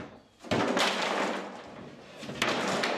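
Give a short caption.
Nailed-on wooden cabinet panels and trim being wrenched off a wall by hand.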